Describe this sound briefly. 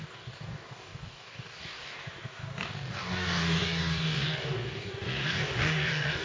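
Dirt bike engines working hard on a steep grassy hill climb, the engine note rising and falling under load.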